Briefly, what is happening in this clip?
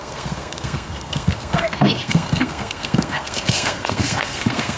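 A horse's hoofbeats on grass turf as it canters past, a run of dull thuds.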